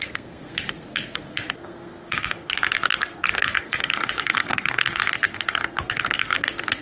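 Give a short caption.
Meletrix Zoom75 Tiga mechanical keyboard keystrokes.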